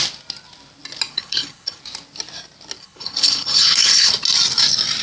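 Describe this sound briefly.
A metal spoon stirring liquid in a stainless-steel pot: scattered clinks against the pot.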